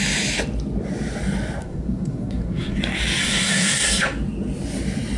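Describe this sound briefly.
Rebuildable dripping atomizer on a vape mod hissing and sizzling as it is fired and drawn on, in two puffs.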